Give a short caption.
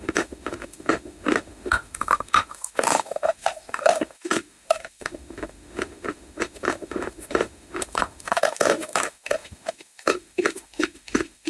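Lumps of chalk being bitten and chewed: dense, irregular crunching, with many sharp cracks and crackles as the chalk breaks between the teeth.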